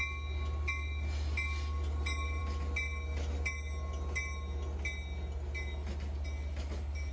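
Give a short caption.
LIRR DE30AC diesel-electric locomotive pulling bi-level coaches past at close range, its diesel engine running with a steady low drone.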